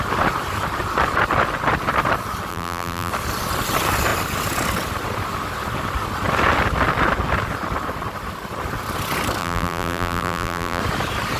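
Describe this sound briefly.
A motorcycle running steadily at cruising speed, with wind rushing over the microphone that swells louder in several short gusts.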